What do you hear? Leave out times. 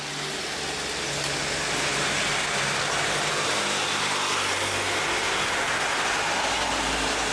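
Street traffic: about four cars pass by, each one swelling and fading, over a steady low engine hum.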